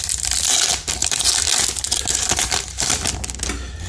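Foil wrapper of a Topps Chrome baseball card pack being torn open and crinkled by hand, a dense crackling that thins out near the end as the cards come free.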